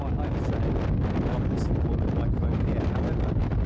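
Wind noise on an unshielded standard microphone in a wind tunnel blowing at about 15 metres per second: a steady, low, buffeting rush strong enough to make speech almost impossible to understand.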